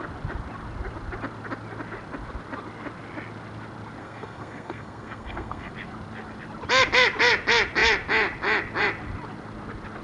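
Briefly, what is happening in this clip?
Flock of mallards calling: soft chuckling calls, broken by two runs of loud, evenly spaced quacks, about eight or nine each.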